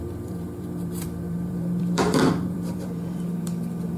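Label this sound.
scissors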